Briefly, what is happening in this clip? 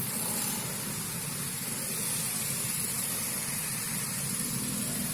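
Busy road traffic at a railway level crossing: motorcycles and cars running and pulling away.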